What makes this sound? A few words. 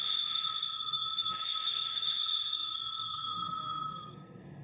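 altar bell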